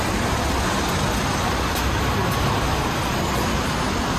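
Steady city street traffic noise, a low rumble of car engines and tyres.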